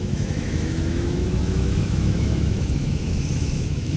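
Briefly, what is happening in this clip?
Jeepney engine running, heard from inside the packed passenger cabin.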